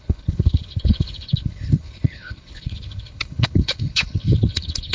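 Small birds chirping, with several buzzy rapid trills and a couple of short falling chirps. Over them come many dull low thumps, the loudest sounds, and from about halfway in a run of sharp clicks.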